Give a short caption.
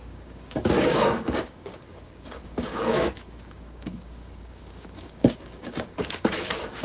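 Plastic comic-book bags rustling and crinkling as bagged-and-boarded comics are lifted out of a cardboard comic box and slid back, in irregular short bursts with small knocks between them.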